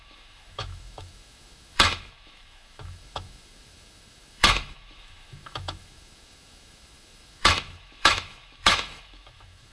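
Gunshots hitting the glass panes of a wooden door backed by a bullet-resistant blind: single sharp cracks about two to three seconds apart, then three quick shots about half a second apart near the end. Fainter clicks and knocks fall between the shots.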